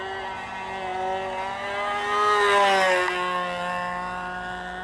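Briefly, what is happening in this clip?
Evolution .36 two-stroke glow engine of a control-line biplane running steadily as the plane flies circles on its lines.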